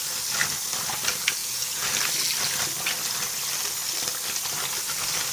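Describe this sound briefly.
Cold tap water running into a sink while a hand stirs a pile of small plastic Littlest Pet Shop figures, a steady hiss with scattered light clicks of plastic knocking together.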